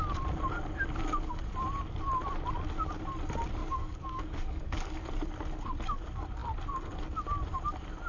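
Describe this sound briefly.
Mountain bike rolling fast down a dirt forest trail: a steady rumble of tyres and wind on the camera mic.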